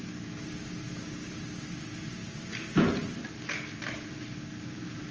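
Steady hiss and hum of an old recording, with one loud thud about three seconds in, followed by two lighter knocks.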